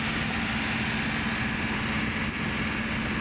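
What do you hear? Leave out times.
Ford 4610 tractor's three-cylinder diesel engine running steadily, heard from the driver's seat beside its upright exhaust stack, with a strong, even hum.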